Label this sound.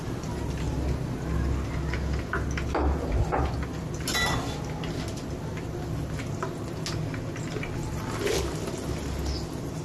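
skimmer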